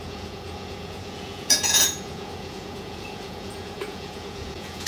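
A metal spoon clinks and clatters briefly against a ceramic bowl about two seconds in, with another short clink near the end, over a faint steady hum.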